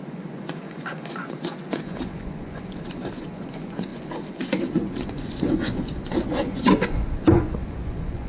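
Tautog being filleted on a wooden cutting board: knife scraping and the fish rubbing and shifting on the wood, with scattered taps and knocks. A louder knock comes about seven seconds in.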